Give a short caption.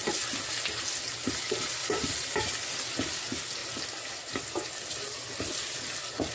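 Chopped onions frying and sizzling in oil in a metal pot, stirred with a wooden spoon that knocks and scrapes against the pot again and again.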